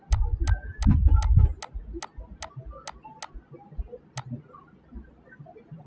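A run of sharp computer input clicks, about two or three a second for the first three and a half seconds, then two more spaced out, while dots are being placed in a drawing program. A few low thumps come in the first two seconds.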